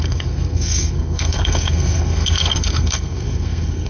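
Metal bottle opener clinking on a glass soda bottle and prying off its crown cap, with a short hiss about a second in and several sharp metallic clicks.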